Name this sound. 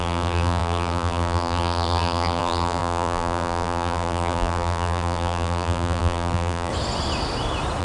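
bird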